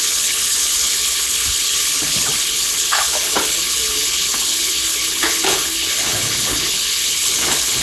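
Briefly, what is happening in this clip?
Butter sizzling steadily as it melts in a hot stainless steel stockpot.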